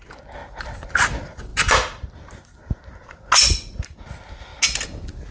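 Sharp clicks and knocks as a roof-rack end mount is slid onto its crossbar and the bar is handled and set down, about five in all, the loudest a little past halfway.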